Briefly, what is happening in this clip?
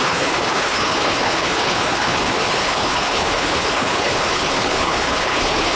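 Heavy rain pouring steadily.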